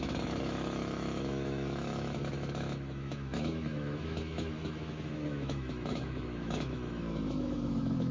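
Lambretta scooter's Casa Performance SSR265 two-stroke engine running on a dyno, its pitch dropping sharply about three and a half seconds in, then gliding down and back up as the revs change. Near the end it settles toward a popping idle.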